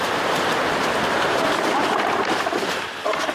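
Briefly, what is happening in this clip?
A giant 15-by-15-metre sheet of origami paper rustling and crinkling as it is lifted and folded over, with many small crackles, and footsteps on the paper.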